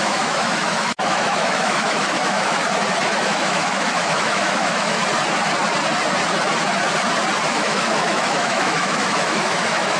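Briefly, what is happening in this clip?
Himalayan mountain stream rushing and splashing over boulders, a steady full water rush.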